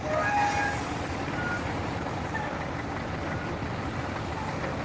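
A small crawler tractor's engine running close by while a steam shovel works behind it: a steady, dense machinery noise, with a few brief squeals in the first second.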